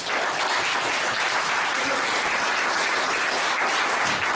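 Audience applauding steadily, starting suddenly.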